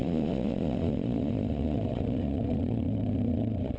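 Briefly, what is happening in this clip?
Enduro quad (ATV) engine heard from on board, revving up and down as it is ridden hard over a grass track, its pitch climbing and dropping with the throttle and gear changes, with a few brief dips where the throttle is lifted.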